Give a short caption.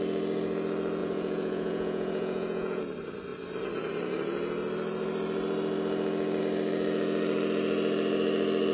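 Radio-controlled wheel loader running with a steady engine-like drone.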